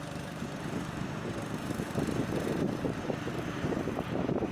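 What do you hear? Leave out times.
Small engine of a motorised shed mover running steadily while it pulls a shed on a wheeled dolly across grass.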